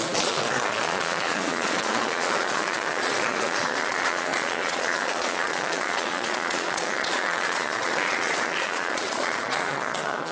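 A small seated audience applauding with steady clapping, dying away near the end.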